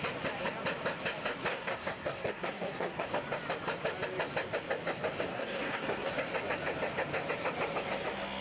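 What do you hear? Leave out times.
Steam locomotive working hard.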